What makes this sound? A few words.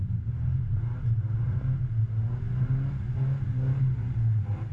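4x4 engine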